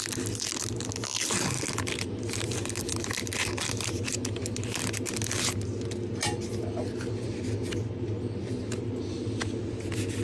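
Foil wrapper of a Pokémon trading card booster pack being torn open and crinkled by hand, a dense crackling rustle. About five and a half seconds in it dies down to faint rustling, with one sharp click shortly after.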